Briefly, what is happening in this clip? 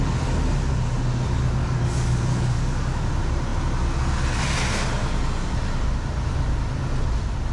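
Mercedes Actros truck engine running steadily under way, heard from inside the cab.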